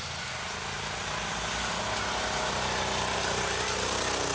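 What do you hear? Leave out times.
Small engines of lifted off-road riding mowers running and revving under load as they drive through rough ground and snow.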